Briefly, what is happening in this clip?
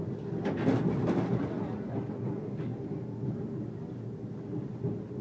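Passenger train running, heard from inside the carriage.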